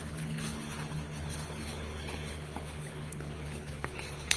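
Banana leaf rustling softly as hands roll it into a parcel, with a few sharp crackles near the end. A steady low hum underneath.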